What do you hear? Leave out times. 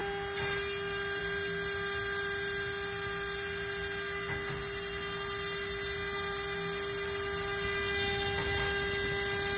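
CNC spindle running steadily with a constant humming tone, its small end mill grinding away a BGA chip on a laptop motherboard, with a rough cutting noise over the tone.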